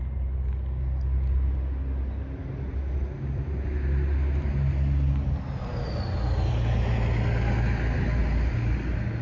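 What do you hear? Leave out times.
Low, steady rumble of a running vehicle.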